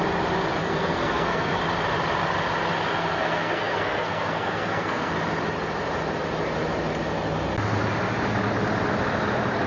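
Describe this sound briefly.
Scania V8 diesel truck engines running, the engine note shifting in pitch a couple of times.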